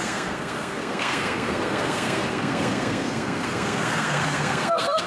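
Ice hockey rink noise: skates scraping and gliding on the ice as a steady hiss. About four and a half seconds in come a few sharp clacks, likely sticks or the puck, and a brief high-pitched shout.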